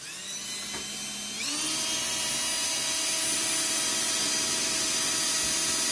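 Cordless drill with a small bit boring a pilot hole into a rear-wing upright. The motor starts slowly, then about one and a half seconds in speeds up with a rising whine and runs steadily at full speed.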